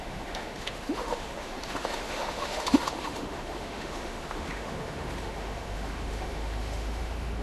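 Shallow tide-pool water trickling among the rocks, with a few light ticks and one sharper tick about two and a half seconds in, and a low rumble building near the end.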